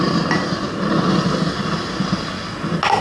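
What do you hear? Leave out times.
Metal utensils and a ceramic coffee cup clinking.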